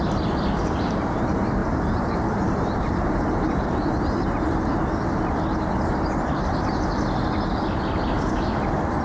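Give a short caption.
Outdoor ambience.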